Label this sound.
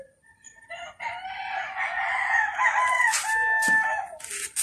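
rooster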